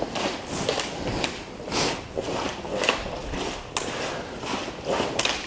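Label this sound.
body movement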